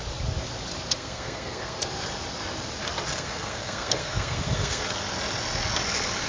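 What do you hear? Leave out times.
A pair of G-scale model diesel locomotives running past on garden-railway track: a steady motor and gear whir with scattered clicks of the wheels on the rails, louder as they go by and easing off as they move away.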